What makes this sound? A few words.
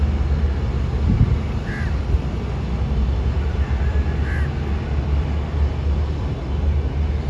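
crow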